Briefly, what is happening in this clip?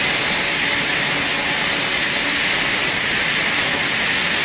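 Twin General Electric J85 turbojets of a Cessna A-37 Dragonfly running as the jet taxis: a loud, steady, high-pitched whine over the rush of the engines.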